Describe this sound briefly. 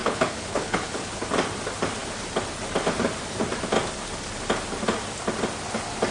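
Soft rain.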